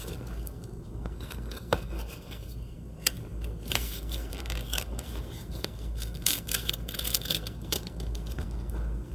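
Scattered scrapes, clicks and rustles of a stiff, plasticized black cardboard box being handled and fitted onto a sensor bracket.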